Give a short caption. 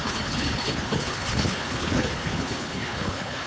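A train running through the station.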